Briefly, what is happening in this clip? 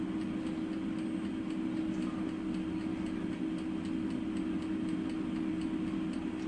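Kiwi air fryer running: a steady hum from its fan and heater.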